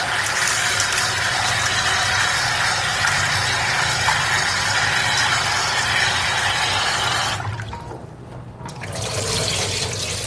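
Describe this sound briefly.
Water tap running into a sink in spells.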